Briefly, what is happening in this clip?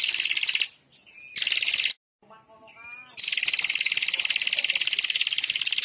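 Lure recording of a female prinia (prenjak) calling: a rapid rattling trill of closely repeated notes, first in three short bursts.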